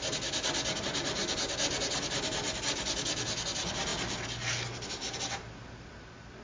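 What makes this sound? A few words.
paper rubbing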